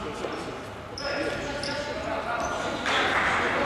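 Futsal being played on a wooden sports-hall floor: shoes squeaking in short high chirps several times, and the ball thudding as it is kicked and bounces, echoing in the large hall, with players' voices calling out. A louder, noisier stretch comes near the end.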